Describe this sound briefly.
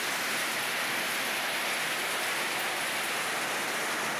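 Plastic-bottle label scraper machine running, with bottles churning inside its rotating drum: a loud, steady rushing noise.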